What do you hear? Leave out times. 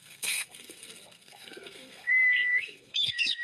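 Indian ringneck parrot giving repeated shrill calls in short bursts: some are held whistles that bend in pitch, others are rapid trilling screeches. Sharp clicks come between them.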